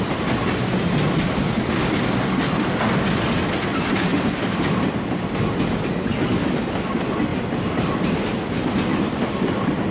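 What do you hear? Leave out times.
Container freight train passing close by.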